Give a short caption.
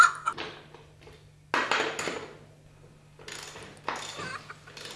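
Hands working a wheel and its bolt on a wooden chicken-tractor frame: separate clinks, knocks and scrapes of metal and wood.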